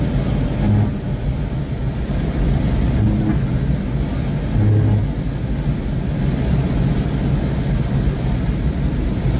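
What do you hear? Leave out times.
2017 Alfa Romeo Giulia Ti Q4's turbocharged 2.0-litre four-cylinder, with an aftermarket street exhaust, driven hard.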